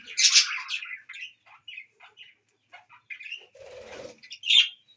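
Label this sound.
budgie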